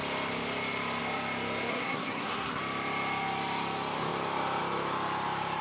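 Small portable generator's engine running steadily at a constant speed.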